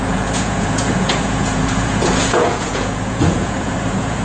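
Komatsu PC78US mini excavator's diesel engine running steadily, with a loud thud about two and a half seconds in and a smaller one about a second later as the bucket dumps soil into the dump truck's steel bed.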